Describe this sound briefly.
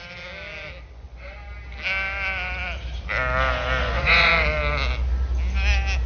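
A flock of Zwartbles sheep bleating as they run in to be fed: many overlapping, wavering bleats that come in waves.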